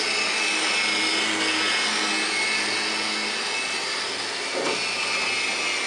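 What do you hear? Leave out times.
1999 Kirby G5 upright vacuum cleaner running on carpet, a loud steady motor whine.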